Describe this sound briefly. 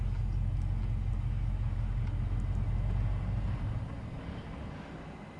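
A vehicle engine idling.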